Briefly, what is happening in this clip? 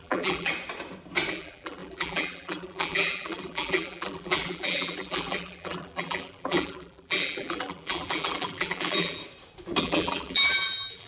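Rear drum brake star-wheel adjuster being spun in with a tool.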